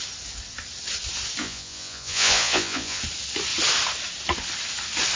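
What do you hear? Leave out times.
Dry grass rustling and crackling, with a few sharp snaps, as wild Asian elephants pull at and feed on tall grass.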